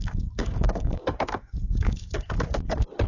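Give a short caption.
Skateboard on a wooden ramp: wheels rumbling over the boards, and the deck clacking and slapping against the wood in a run of sharp knocks and clatters.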